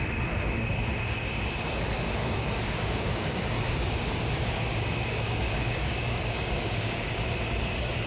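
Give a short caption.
New York City subway train running through a station.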